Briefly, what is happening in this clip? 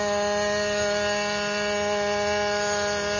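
Eirobotix D130 X4 hybrid quadcopter in flight, its onboard combustion engine and propellers giving a steady hum made of several even, unchanging tones.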